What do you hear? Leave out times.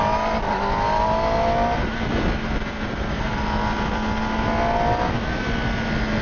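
Kawasaki Ninja ZX-10R's inline-four engine running under way, its note rising and falling slowly as the bike speeds up and eases off. A steady rushing noise runs underneath.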